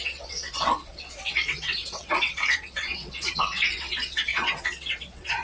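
Egg-soaked bread slices (rabanadas) shallow-frying in oil in a pan: faint, irregular crackling and popping.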